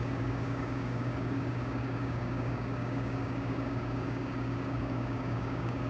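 Steady low hum over a constant hiss, unchanging throughout.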